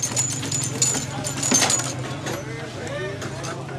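Foosball table in play: quick clicks and knocks of the ball and plastic players striking the wooden table, mostly in the first two seconds. Voices of onlookers and a steady low hum run underneath.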